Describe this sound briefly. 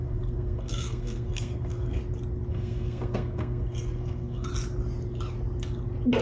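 A person chewing a crisp spicy seaweed snack with the mouth close to the microphone: faint, irregular crunching and crackling.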